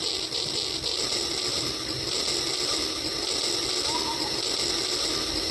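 Toy steam locomotive running on plastic track, its motor and gears giving a rhythmic clicking chug of several beats a second.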